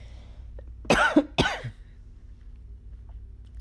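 A person coughing twice in quick succession, two loud, sharp coughs about half a second apart, a second in.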